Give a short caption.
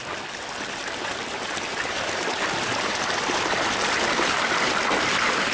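Water gushing out of an open gate on a gated irrigation pipe onto grass.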